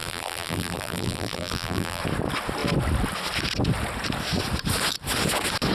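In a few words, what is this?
river water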